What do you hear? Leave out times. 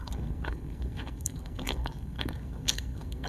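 Close-miked chewing of sour gummy worms: scattered mouth clicks and smacks over a steady low hum.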